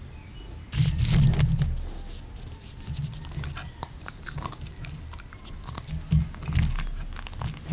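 A Samoyed biting and chewing raw sugar pea pods close to a microphone: a louder crunching burst about half a second in, then scattered small crunches and clicks.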